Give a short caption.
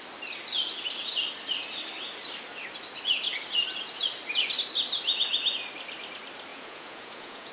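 Small birds singing and chirping.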